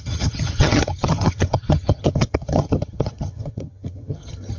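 Rapid, irregular crunching and knocking of deep powder snow against the handheld phone and its microphone, as the snowboarder pushes through a tight spot in snowy trees. The knocks are loudest and closest together for the first three seconds, then thin out.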